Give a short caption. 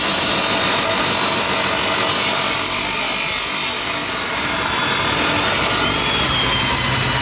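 A 14-inch abrasive cut-off wheel on a chop saw grinding through a steel bar with a loud, steady, harsh screech.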